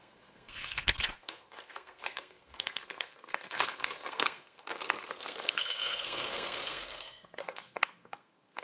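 Plastic bag crinkling as it is handled. About five and a half seconds in comes a continuous rush of white chocolate wafers pouring from the bag into a stainless steel pot, followed by a few more crinkles of the bag.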